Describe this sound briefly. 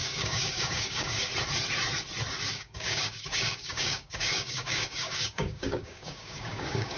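Wet puffer jacket being scrubbed by hand with a bristle brush in soapy water.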